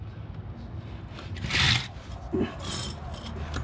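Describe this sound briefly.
Hand tools working on the Vitara's front diff fittings: irregular metal clicks and knocks, with quick runs of ratchet-like clicking, over a low hum that comes and goes.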